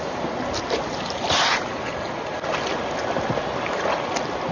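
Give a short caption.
Shallow river running steadily over stones, with three loud splashes as a fabric car floor mat is swung and slapped into the water to rinse it.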